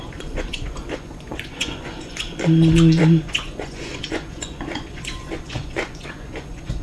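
Close-up eating sounds: chewing and wooden chopsticks clicking against ceramic side-dish bowls, with one short, steady hummed "mm" about two and a half seconds in.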